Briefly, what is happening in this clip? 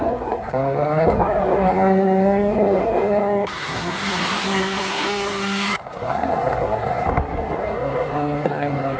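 Off-road 4x4 engines, Lada Nivas among them, revving hard while driving through mud, in short clips cut together.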